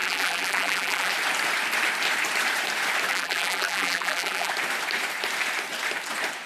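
Audience clapping in a hall, a dense patter of many hands that dies away near the end.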